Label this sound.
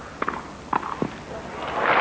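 tennis racket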